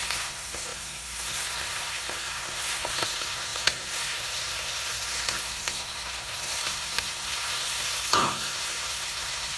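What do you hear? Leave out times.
Chinese broccoli sizzling in a hot wok over medium-high heat while it is stirred and tossed with a wooden spatula.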